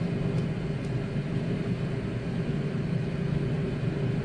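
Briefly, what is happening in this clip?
Steady low mechanical hum, even throughout, with a few faint light clicks.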